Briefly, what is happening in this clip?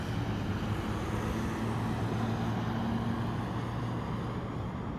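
Road traffic: cars and a pickup truck drive through the intersection close by. Their engines and tyre noise rise and fall as each one passes.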